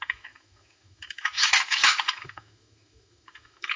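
Plastic toy figure being handled close to the microphone: a few faint clicks, then a short burst of clicking and rattling with two sharper clicks about a third of a second apart, near the middle.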